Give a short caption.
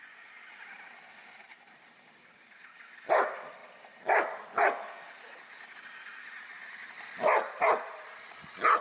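Dog barking at a radio-controlled buggy it is chasing.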